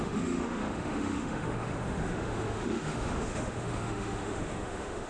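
Small motorcycle engine running steadily while riding, mixed with heavy wind rumble on the tank-mounted microphone.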